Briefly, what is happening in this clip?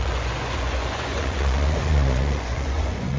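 Off-road trucks, a Toyota Tacoma pickup and a Toyota FJ Cruiser, driving through muddy puddles on a dirt trail: a steady engine rumble with water splashing and tyre noise.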